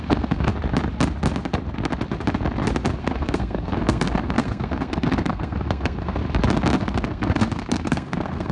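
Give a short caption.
Fireworks display.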